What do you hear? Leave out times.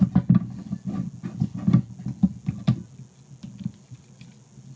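Plywood puzzle pieces clicking and knocking together as three-piece wooden knot puzzles are handled and fitted.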